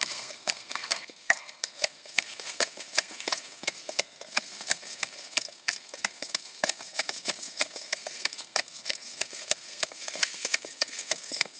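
A wooden stick pounding and grinding roasted acorn pieces in a metal canteen cup: quick, uneven knocks and crunches, several a second.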